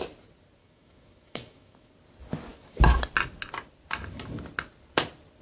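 Plastic Lego bricks clicking and knocking as they are handled and pressed together, a scatter of separate clicks with a heavier thump about halfway through.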